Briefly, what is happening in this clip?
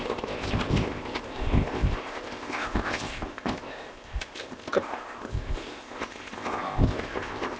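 Mountain bike being ridden over a rocky trail: tyre noise with irregular knocks and rattles from the bike as it rolls over rock.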